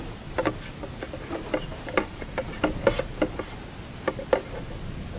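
Hand pump of an oil suction kit being worked to start a siphon of engine oil up from the crankcase through the dipstick tube, giving a string of irregular sharp clicks.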